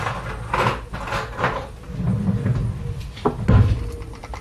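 A spoon and a small glass jar being handled on a tiled kitchen counter: soft scrapes and rustles, a small click, then one sharp knock a little under four seconds in.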